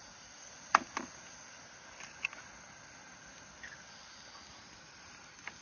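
A sharp click about a second in and a second one just after, then a few lighter taps, from eggs and a clear plastic egg box being handled on a camp table.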